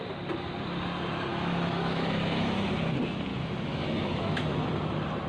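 A passing road vehicle's engine, growing louder to its peak about two and a half seconds in and then fading, with a sharp click near the end.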